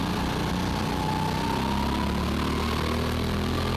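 Go-kart's small engine running loud and steady at speed, its pitch rising gently as it accelerates through the middle.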